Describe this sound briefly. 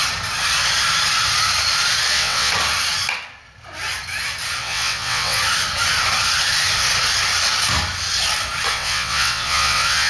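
Kyosho Mini-Z electric RC race cars running on a carpet track: the small electric motors whine high, rising and falling with the throttle, over a steady hiss.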